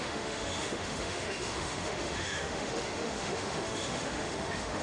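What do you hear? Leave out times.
Freight train tank cars rolling past: a steady rumble of steel wheels on rail, with short high-pitched wheel squeals scattered through it.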